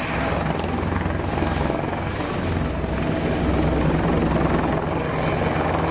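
Eurocopter EC120 Colibri light helicopter, with a ducted Fenestron tail rotor, hovering low and turning, its rotor and engine running steadily with a thin high whine.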